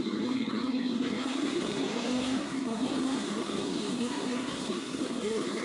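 Sibel submersible water pump's electric motor running with a steady hum and a fast flutter.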